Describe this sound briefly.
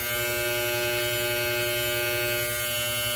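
Corded electric hair clipper running with a steady hum as it trims short hair.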